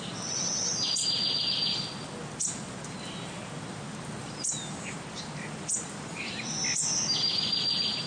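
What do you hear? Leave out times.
Birdsong ambience.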